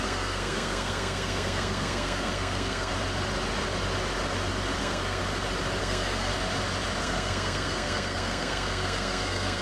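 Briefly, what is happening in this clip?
Airbus Beluga XL's two Rolls-Royce Trent 700 turbofans running at low taxi power as the aircraft taxis, a steady jet whine over a rumble.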